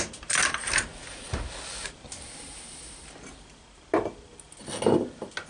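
Metallic clacks, about two a second, from an old Chevy starter motor being worked by hand, its starter drive snapping in and out. Then faint rubbing and a few knocks and clanks as the starter housing is handled on the bench.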